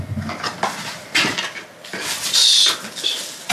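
Packaging being handled and unwrapped: scattered rustling and crinkling with a few light knocks, and a longer crinkle about two seconds in.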